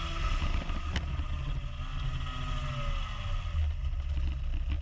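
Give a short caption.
Rotax Junior Max 125 cc two-stroke kart engine heard onboard at racing speed, its pitch climbing hard on the straights and falling away each time the driver brakes for a corner.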